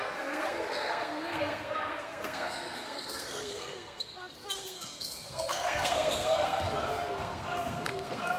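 Basketball bouncing on a hardwood gym floor amid overlapping shouts of players and spectators, echoing in the hall. The voices get louder a little past halfway.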